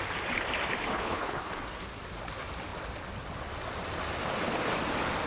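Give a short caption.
Small Black Sea waves breaking and washing up a sandy, shelly beach.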